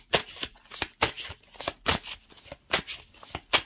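A deck of oracle cards being shuffled by hand, the cards slapping together in short, quick strokes, about three or four a second and unevenly spaced.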